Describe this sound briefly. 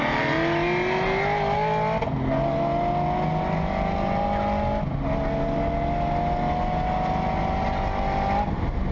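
Twin-turbo Nissan 300ZX engine pulling hard at full throttle, heard from inside the cabin: the note climbs steadily through each gear and drops back at several upshifts.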